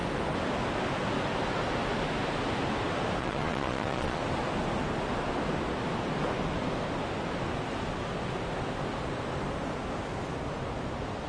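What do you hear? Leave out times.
Mountain creek rushing over rocks and small falls in a narrow rock gorge, a steady loud wash of white water.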